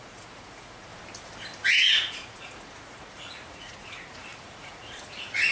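Shih Tzu puppies squealing: a short, loud, high-pitched squeal about one and a half seconds in and a second weaker one near the end, with a few faint squeaks between.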